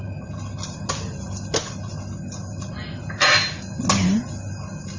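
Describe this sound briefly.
Light clicks and taps.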